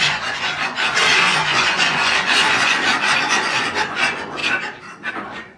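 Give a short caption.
A batch of small balls rolling and clattering down the arches of a wooden rainbow stacker used as a marble run.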